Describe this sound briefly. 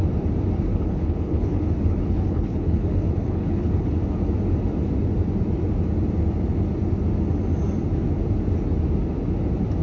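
Jet airliner cabin noise from a window seat beside the turbofan engine during descent: a steady low rumble of engine and airflow.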